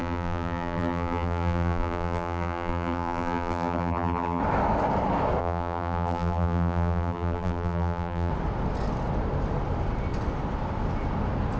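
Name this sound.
road traffic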